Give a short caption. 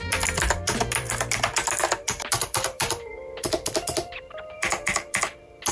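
Rymek retro typewriter-style mechanical keyboard with clicky blue switches being typed on.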